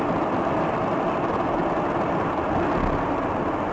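Steady rushing noise of a car driving on a snowy road, tyre and engine noise heard from inside the cabin through a dashcam microphone.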